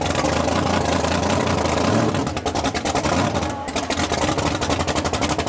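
Supercharged drag-car engine idling with a rapid, even pulse.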